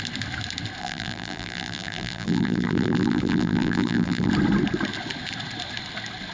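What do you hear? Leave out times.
A scuba diver breathing through a regulator underwater.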